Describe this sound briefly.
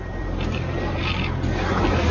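Land Rover engine running, its low sound rising and falling in revs.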